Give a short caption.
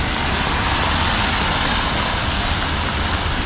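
Heavy rain with wind buffeting the microphone as a low, steady rumble.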